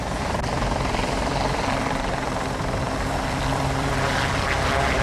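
Westland Sea King helicopter flying low and hovering, its rotor beat and twin Rolls-Royce Gnome turboshaft engines making a dense, steady noise that swells during the first second.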